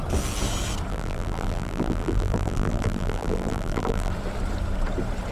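Small boat outboard motor running steadily, a low rumble. A brief hiss comes about half a second in, and a few light clicks follow around two to four seconds in.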